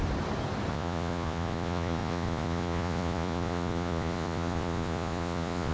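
Sea surf washing into a rocky cove below cliffs: a loud, steady rushing with no breaks.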